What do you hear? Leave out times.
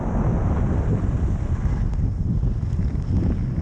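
Wind buffeting the microphone of a skier running down a groomed piste, a steady low rumble.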